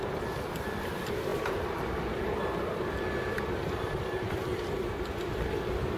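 Steady rushing noise of a bicycle being ridden over paving, with a sharp click about one and a half seconds in and a few fainter ticks and rattles.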